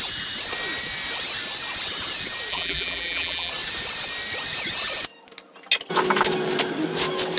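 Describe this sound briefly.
A small electric motor running with a high whine whose pitch dips and recovers again and again, as if it is being loaded and eased off.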